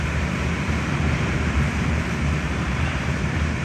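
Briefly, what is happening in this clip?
Steady low rumble with a hiss over it, even in level throughout, and a couple of faint short high notes in it.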